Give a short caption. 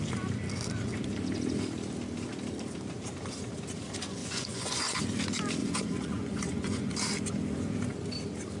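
Hands patting, squeezing and pressing wet mud onto small hollow clay bricks.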